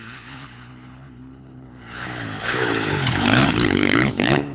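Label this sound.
dirt bike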